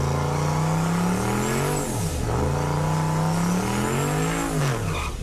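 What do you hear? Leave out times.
Drag truck's engine at full throttle on a quarter-mile pass, climbing in pitch through each gear.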